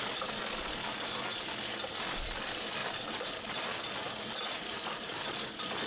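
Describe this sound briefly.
Busy fish-cleaning dock: a steady wash of noise with frequent sharp metallic clinks, such as chains and steel hooks on a fish-hanging rack.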